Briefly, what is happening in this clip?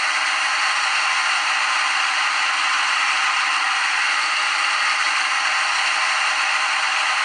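Simulated CNC lathe machining sound from a lathe simulator program as it runs a G75 grooving cycle: a steady, even hiss with a few steady tones in it.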